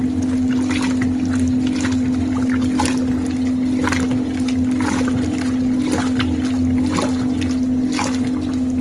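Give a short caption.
Maytag top-load washer fitted with an Easy Spiralator agitator, agitating four heavy bath sheets in water at about 62 strokes per minute.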